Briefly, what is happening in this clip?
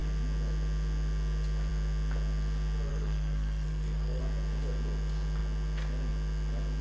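Steady low electrical hum.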